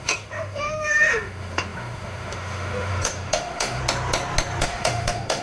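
Hammer blows on a steel rod driven into wet paper packed in the starter pinion bushing's bore in a scooter crankcase: one strike near the start, then about ten quick strikes in the second half, each with a metallic ring. The packed wet paper is hydraulically pushing the worn, loose bushing out of the crankcase.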